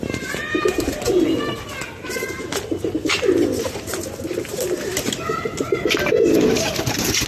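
Domestic pigeons cooing: low rolling coos that recur every second or two, with short higher-pitched calls between them.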